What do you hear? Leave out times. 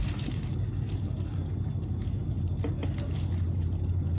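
A cinnamon shaker shaken over toast, giving a few faint taps over a low steady hum.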